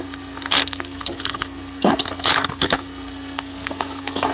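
Foil trading-card pack wrapper crinkling in a few short bursts as the cards are pulled out, with a faint steady hum underneath.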